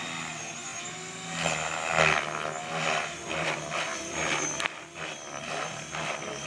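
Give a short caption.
Blade 550X electric RC helicopter spooling up.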